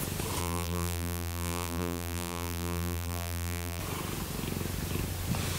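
Domestic tabby cat purring steadily and faintly, close up, while being stroked on the head.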